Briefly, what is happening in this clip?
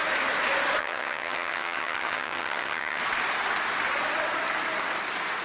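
Audience applauding.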